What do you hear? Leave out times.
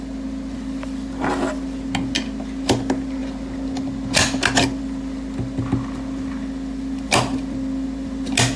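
Big-bore .50 Krater cartridges being pressed one at a time into a double-stack AR-10 magazine.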